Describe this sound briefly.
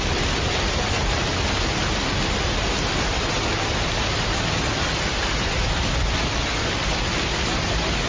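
Steady, unbroken rain-like hiss with a low rumble beneath it, even in level throughout: the masking noise track of a subliminal audio.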